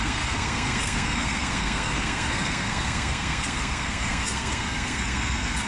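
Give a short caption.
Scania G440 truck's 13-litre six-cylinder diesel engine running steadily, a low even rumble.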